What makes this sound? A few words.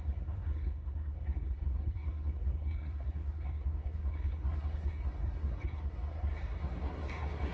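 freight train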